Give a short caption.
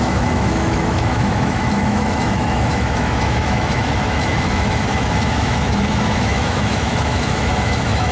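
Combine harvester running steadily under load as it moves off harvesting soybeans, its engine and threshing machinery a dense, even rumble with a faint high whine.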